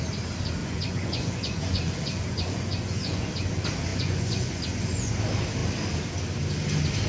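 Steady low engine hum, with a run of quick high chirps, about four a second, for a few seconds.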